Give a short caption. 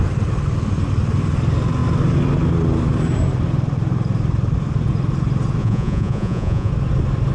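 Motorcycle engine running steadily while being ridden, its low hum unbroken throughout.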